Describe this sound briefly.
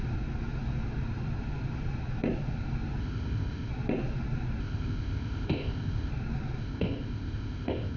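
Mallet tapping a checkered backgrounding stamp into tooling leather.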